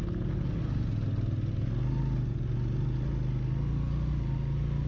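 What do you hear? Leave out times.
Motorcycle engine running under way over a rough, rocky track, its low note rising and falling a little.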